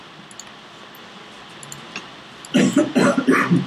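A person coughing and clearing their throat in a short, broken run of about a second, near the end. Faint clicks come before it.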